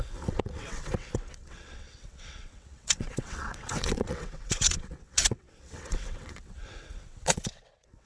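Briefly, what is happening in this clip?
Footsteps on rough, steep ground with gear rustling and rattling against a chest-mounted camera, and scattered sharp clicks and knocks throughout.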